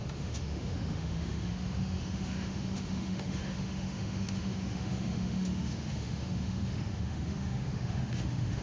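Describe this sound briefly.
A motor vehicle engine running close by.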